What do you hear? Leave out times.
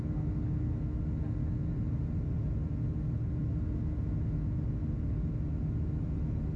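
Steady engine noise of a twin-engine jet airliner during its climb after takeoff, heard from inside the cabin: a low, even drone with a few steady hum tones over it.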